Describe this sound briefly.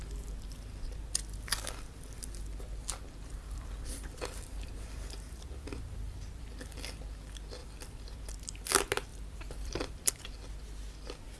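Crunching bites and chewing of crispy chicken hawawshi (Egyptian stuffed bread baked crisp) and raw cucumber, with sharp crackles from the crust.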